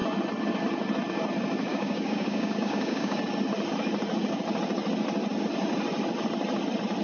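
Helicopter engine and rotor running steadily and loudly, heard on board in flight.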